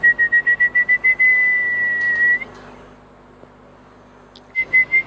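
A person whistling one high note. It stutters rapidly at first, holds steady for about two and a half seconds, then stops, and a second whistle begins near the end.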